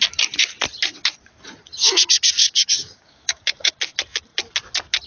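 A rapid run of sharp ticks, about seven or eight a second, broken by a second of scratchy rustling about two seconds in.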